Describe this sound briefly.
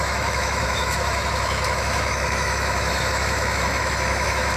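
A crawler bulldozer's diesel engine runs steadily while the machine pushes soil with its blade, with faint clanks from the tracks.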